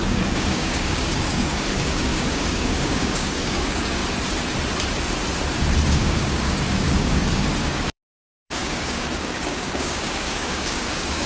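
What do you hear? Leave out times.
Heavy rain pouring steadily.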